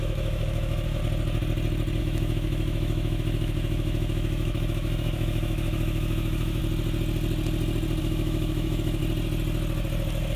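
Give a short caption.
2015 Yamaha R1's crossplane-crank inline-four idling steadily through a Graves aftermarket exhaust.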